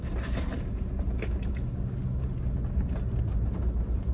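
Low steady rumble inside a car cabin, with a few faint taps and rustles as fried chicken tenders are handled.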